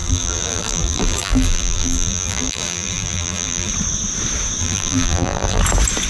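Steady high-pitched chorus of crickets, with scattered sharp clicks. From about four and a half seconds in come louder knocks and water noise of a kayak being paddled.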